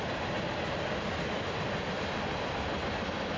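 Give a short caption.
Freight train cars rolling past: a steady rumble and clatter of steel wheels on the rails.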